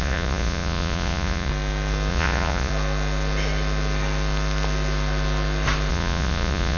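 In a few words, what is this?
mains hum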